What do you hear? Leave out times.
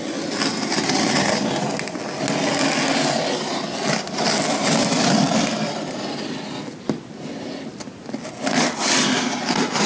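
A blade cutting through the packing tape and cardboard of a large TV box.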